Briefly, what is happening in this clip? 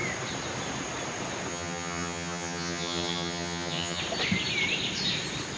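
Outdoor ambience with a steady rushing background of running stream water and a constant high insect drone.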